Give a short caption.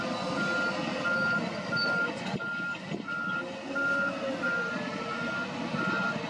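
A heavy-equipment reversing alarm beeping in an even rhythm over a working diesel engine. The engine pitch rises and falls as the SDLG wheel loader manoeuvres.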